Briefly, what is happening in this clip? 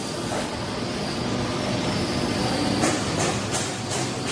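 Steady rushing of air and machine hum from a chiller-dehumidifier blowing cold air through a duct into a chocolate coating pan.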